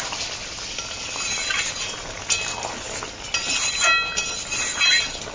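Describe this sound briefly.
Long metal spatula scraping and clinking against a kadai as fried lentil fritters are stirred into a simmering vegetable curry.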